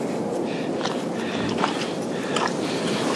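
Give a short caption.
A steady rushing noise, like wind on the microphone.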